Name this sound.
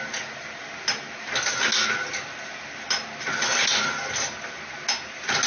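machine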